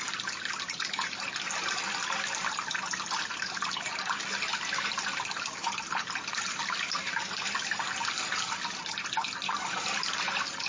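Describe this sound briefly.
A stream of water falling into standing water, trickling and splashing steadily with many small crackling splashes.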